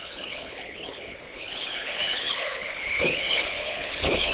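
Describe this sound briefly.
Radio-controlled off-road truck's motor whining, rising and falling in pitch with the throttle, heard from on board, with rumble from the tyres on dirt.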